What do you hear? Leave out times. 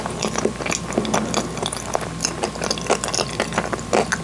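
Close-miked chewing of cheese-filled hamburg steak and white rice, full of small wet clicks.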